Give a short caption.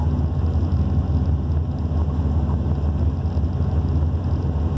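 Dually pickup truck's engine idling steadily, heard from inside the cab as an even low rumble.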